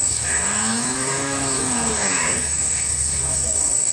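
A cow lowing: one long moo, starting about half a second in and lasting about two seconds, rising and then falling in pitch. An insect's steady high trill sounds at the start and again near the end.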